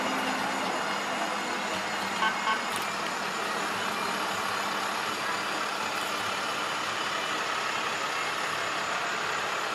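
A fire department's Ram 5500 brush truck, with its diesel engine running, drives slowly past in a steady wash of traffic noise. Two short horn toots sound about two and a half seconds in.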